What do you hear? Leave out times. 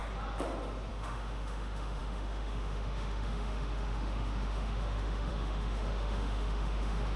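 Table tennis ball clicking off bats and the table in several short bursts of rapid ticks, with pauses between rallies. A steady low hum runs underneath.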